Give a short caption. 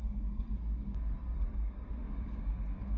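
Cabin noise of a BMW E92 M3 on the move: a steady low road rumble with the car's V8 engine running underneath.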